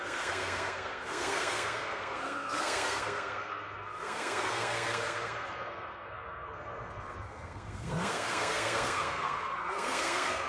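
A car drifting inside a concrete parking garage, its tyres squealing in about six loud bursts. Each squeal comes with a short rising rev of the engine.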